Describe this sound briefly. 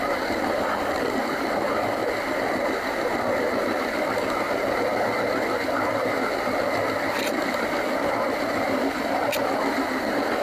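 OO-gauge model train running on its track, heard from on board: a steady whir of the small electric motor and rattle of the wheels.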